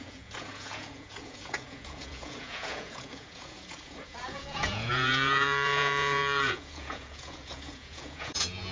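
Cattle mooing: one long moo of about two seconds a little over halfway through, and another starting near the end. Before the moos, faint rhythmic squirts of milk hit a steel pail as a cow is milked by hand.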